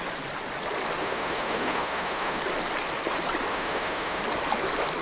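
Steady, high-pitched shrill of insects over the rushing of a shallow, rocky mountain creek; both grow louder about half a second in.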